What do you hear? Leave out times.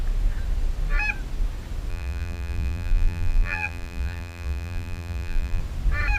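Geese honking.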